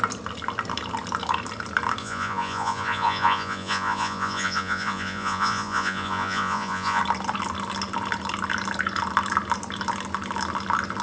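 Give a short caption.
Keurig K-Slim single-serve coffee maker brewing.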